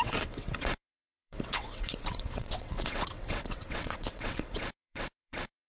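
Close-up mukbang eating sounds: crunchy food being bitten and chewed in two long stretches, then four brief snips of sound near the end, cut apart by dead silence.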